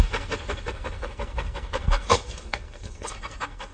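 Labrador retriever panting rapidly with her mouth open, a quick even rhythm of about six breaths a second that slowly fades.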